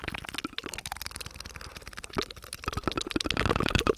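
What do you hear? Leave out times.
Close-miked ASMR mouth sounds: rapid wet tongue and finger fluttering at the lips, made behind hands cupped over the mouth.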